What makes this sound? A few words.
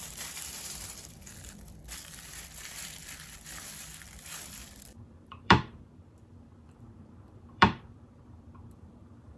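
plastic glove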